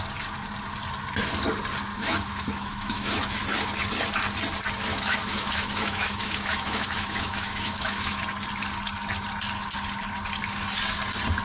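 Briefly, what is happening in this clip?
Malai and flour crackling and bubbling as they fry in their own ghee in a metal kadai, while a metal spoon stirs and scrapes through the mixture. The spoon knocks sharply on the pan a few times. The sound marks the stage where the ghee is separating out from the milk solids.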